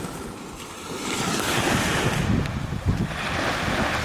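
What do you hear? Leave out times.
Wind buffeting the microphone over surf washing on the beach.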